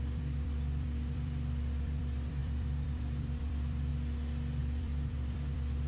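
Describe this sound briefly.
Ferry's marine diesel engine running steadily under way: a loud, deep drone with a steady hum and a regular low pulsing.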